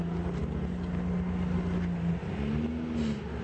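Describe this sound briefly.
Bugatti Type 35 engine driving under way, heard from the open cockpit, its note rising and falling through the gears as it accelerates.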